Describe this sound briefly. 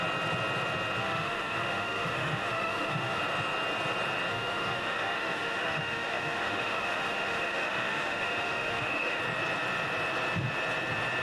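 Jet engines of taxiing Mirage III fighters (SNECMA Atar 09C turbojets) running at ground idle: a steady high whine of several held tones over a low rumble.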